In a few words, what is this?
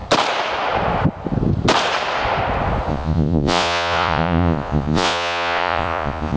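rifle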